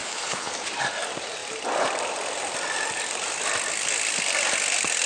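Mountain bike rolling past close by on a muddy, leaf-covered trail: tyre noise through mud and leaves that grows louder as the bike nears, with a few sharp clicks.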